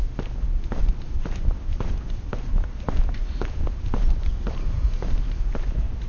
FX Footsteps Outside Pavement01
footstep, foot, shoe, foley, walk, walking, steps, step, footsteps, feet